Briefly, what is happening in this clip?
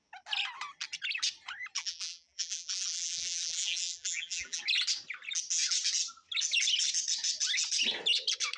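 A group of pet budgerigars chattering and warbling, in dense stretches of fast chirps broken by short gaps with only single chirps.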